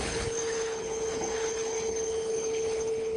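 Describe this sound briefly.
Shop vac running with a steady whine, with a few knocks along the way.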